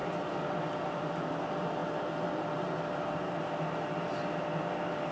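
Steady machine hum with an even hiss, holding several constant tones.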